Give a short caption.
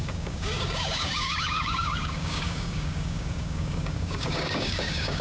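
Rod-and-reel handling in an aluminium jon boat while casting and retrieving.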